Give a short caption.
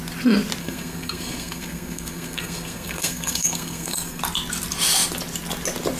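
Close-miked chewing of a bite of chicken wing, mouth closed.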